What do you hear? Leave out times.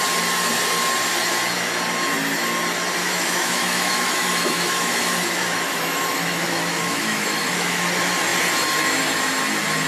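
A few sharp clicks.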